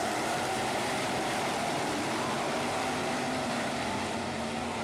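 A pack of winged sprint car engines racing together on a dirt oval: a steady, loud din of several engines at once, with pitches that rise and fall as the cars pass.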